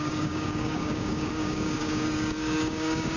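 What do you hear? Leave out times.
Chevy LUV race truck's engine heard from inside the stripped cab, running hard on track. Its pitch steps up and down with throttle and gear changes over a steady rush of wind and road noise.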